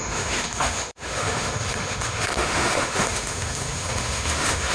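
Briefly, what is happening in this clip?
Outdoor garden ambience with a steady high insect trill. Leaves rustle as leafy greens are pulled up by the roots and handled.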